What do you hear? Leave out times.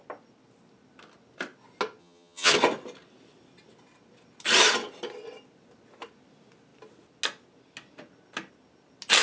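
Milwaukee Fuel cordless impact tool run in short bursts, hammering bolts loose from the cast-iron body of an Atlas horizontal milling machine during its disassembly.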